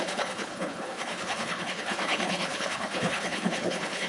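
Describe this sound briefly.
A coin scratching the scratch-off coating from a paper scratchcard.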